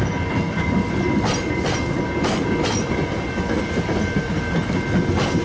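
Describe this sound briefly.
AMT bilevel commuter train passing close by, cab car leading.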